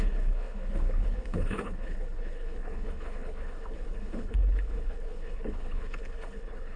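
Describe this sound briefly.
Motorboat engine running steadily at low speed, a low hum.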